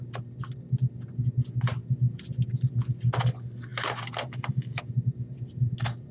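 Plastic clicks, knocks and sliding scrapes of a laptop battery being pulled out of and slid back into the underside of a Lenovo ThinkPad T430s, with two longer scrapes in the middle. A low steady hum runs underneath.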